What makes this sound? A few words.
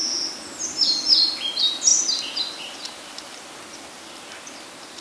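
bird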